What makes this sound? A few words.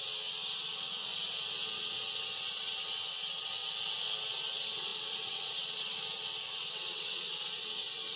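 hiss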